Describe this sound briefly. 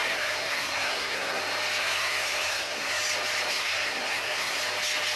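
Eureka Forbes Super Clean handheld vacuum cleaner running in blower mode through a narrow nozzle, a steady rush of air with a motor whine, blowing fine dust out of its cloth filter.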